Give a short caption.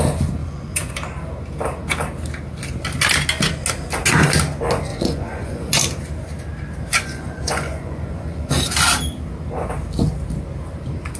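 Irregular clicks and knocks of hard plastic parts and a steel screwdriver as a refrigerator fan motor's plastic housing is pried apart and handled.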